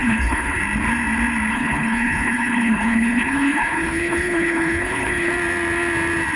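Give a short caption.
Speedway sidecar engine racing, heard from onboard.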